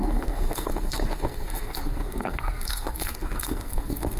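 Close-up wet chewing and lip smacks of someone eating soft, creamy durian flesh, many small irregular clicks. It opens with a brief falling 'mm' from the eater.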